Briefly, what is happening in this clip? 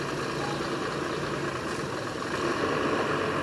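Steady outdoor background hum.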